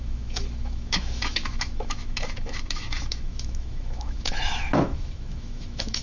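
Air conditioner humming steadily under a run of small clicks and rustles, with a man's loud breathy sigh just before five seconds in.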